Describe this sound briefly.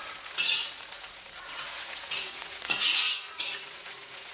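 Food stir-frying in a hot pan, sizzling as it is stirred, with about seven short loud bursts of sizzle as it is turned.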